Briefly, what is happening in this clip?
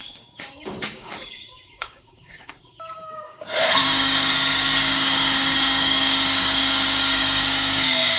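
A rooster crows and clucks in the background with scattered clicks.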